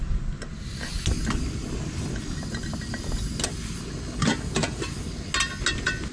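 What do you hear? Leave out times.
Metal cookware clattering: a wok and a portable gas stove being handled, in a run of sharp knocks and clinks, several of them ringing briefly.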